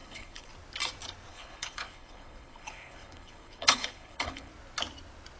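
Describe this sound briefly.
Eating with metal chopsticks from a pot of seafood ramen with mussels and clams.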